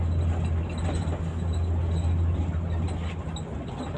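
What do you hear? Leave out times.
Steady drone of an intercity bus's diesel engine and road noise inside the cabin, with a few short clicks and rattles.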